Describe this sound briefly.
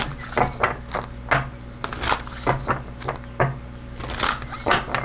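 Deck of oracle cards being shuffled by hand: a quick, irregular run of crisp card slaps and swishes.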